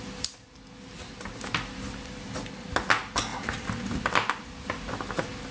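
Pocketknife clicking and scraping against the small plastic housing of a USB-C cable connector: a string of irregular sharp clicks and ticks.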